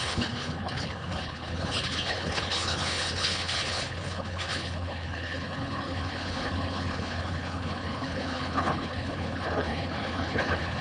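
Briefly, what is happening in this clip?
Hyundai 220-9SH crawler excavator's diesel engine running steadily under load as it digs sand and stones.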